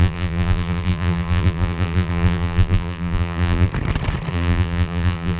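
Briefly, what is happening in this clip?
Waterfall water pouring down onto a GoPro camera: a loud, dense, continuous rush with constant spatter and drumming on the camera.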